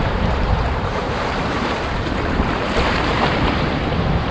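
Small sea waves washing and splashing over shoreline rocks, with wind rumbling on the microphone.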